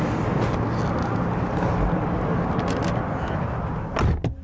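Rustling and movement as someone climbs into the back seat, then the rear door of a 1993 Cadillac Sedan DeVille is pulled shut with one loud slam near the end, a lighter knock right after, and the surroundings much quieter once it closes.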